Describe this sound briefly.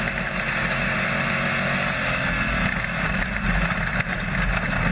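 AMCA speedway race car's engine heard from inside the cockpit, running hard, its pitch rising and falling again and again as the car accelerates and lifts around the dirt oval.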